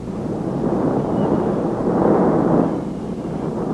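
Surf breaking on a rocky shore: a wave rushes in, swelling from about a second in and peaking near three seconds before falling away, over a low steady rumble.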